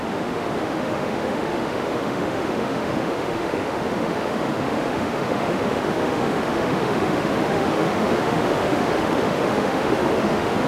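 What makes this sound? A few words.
rushing noise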